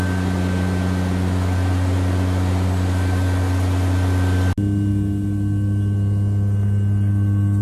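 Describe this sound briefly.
Turboprop aircraft in flight heard from inside: a loud, steady propeller and engine drone with rushing air.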